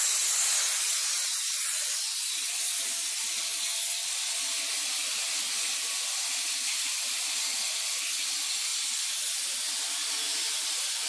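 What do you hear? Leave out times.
Abrasive waterjet cutting machine's high-pressure jet cutting through a rubber tyre: a loud steady hiss with water churning in the catch tank.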